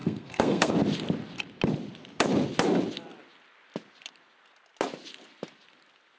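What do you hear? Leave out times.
Rifle shots on the firing line of a long-range F-Class match: about a dozen sharp reports at irregular intervals from several rifles, each trailing off in an echo.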